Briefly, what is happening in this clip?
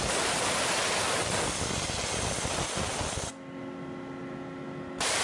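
Waterjet cutter's high-pressure jet cutting through metal plate, a loud steady hiss.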